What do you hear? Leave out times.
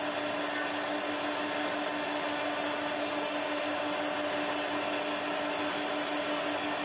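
High-speed milling spindle running steadily with a constant whine and hiss as the robot arm feeds depron foam onto the cutter.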